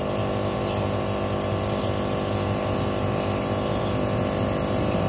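Compressor nebulizer running with a steady electric hum, pumping air through the medication cup to mist it.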